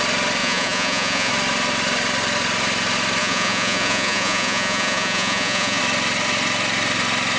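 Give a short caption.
Small lawn-tractor engine running steadily at an even pitch.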